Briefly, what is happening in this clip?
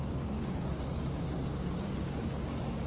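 John Deere 5310 tractor's three-cylinder diesel engine running steadily under harvesting load, with the mounted maize harvester's cutting and threshing machinery adding a dense, even rushing noise over the engine hum.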